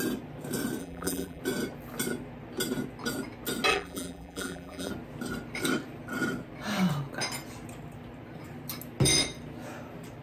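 Close-miked chewing with wet mouth clicks, about three chews a second, for the first seven seconds. About nine seconds in comes a single loud thump.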